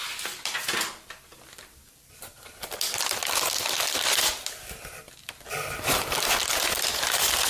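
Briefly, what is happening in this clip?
Cardboard shipping box being handled open: flaps scraping and knocking, with sharp clicks. Crumpled brown kraft packing paper is crinkling and rustling in loud bursts under gloved hands.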